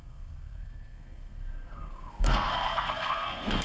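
Dash-cam sound from inside a car: steady low engine and road rumble with a faint tone that rises and then falls. About two and a half seconds in comes a sudden loud, harsh noise as an ambulance van swerves at the car, and another loud burst starts near the end.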